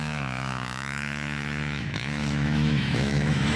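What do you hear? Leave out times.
Quad ATV engines revving hard at full throttle as they climb a steep dirt hill.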